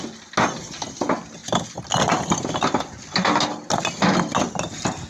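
Fired clay bricks being thrown by hand onto a pile in a tractor trailer, knocking and clinking against each other in irregular sharp knocks, several a second.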